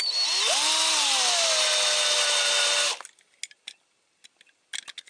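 Electric drill drilling out a rivet in a diecast toy truck's metal base. The motor spins up quickly, eases slightly lower in pitch and runs steadily for about three seconds, then stops. A few light clicks follow.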